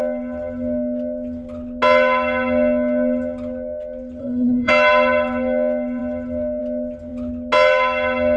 Rue du Maréchal Foch, Brillon, France - Brillon (Nord) - église St-Armand
Brillon (Nord)
église St-Armand
Volée cloche aigüe
Hauts-de-France, France métropolitaine, France, 15 March, 14:00